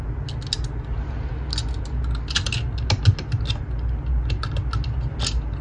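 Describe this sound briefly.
Tomica die-cast Nissan Skyline toy car handled in the fingers, giving light scattered clicks and taps.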